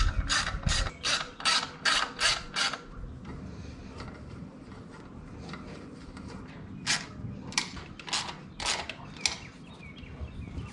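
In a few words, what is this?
ratchet wrench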